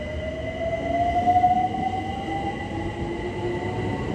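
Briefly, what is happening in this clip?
London Overground Class 378 Electrostar electric train pulling away.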